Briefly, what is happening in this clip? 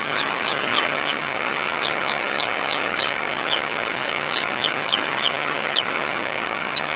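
Bald eagle chick peeping in many short, high, irregular chirps over a steady rush of wind and surf.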